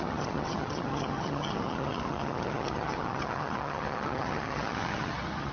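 A blunt serrated fish scaler scraping scales off a perch in quick strokes, several a second, with a pause in the middle. The steady noise of surf runs underneath.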